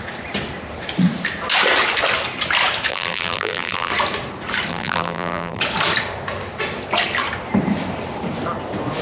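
A hooked crappie splashing at the water's surface beside the dock as it is brought up, in irregular bursts, loudest about one and a half seconds in.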